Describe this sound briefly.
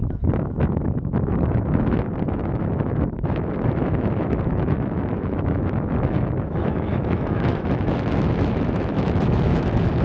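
Wind buffeting an outdoor microphone: a steady, loud, rough rush of noise, strongest in the low rumble.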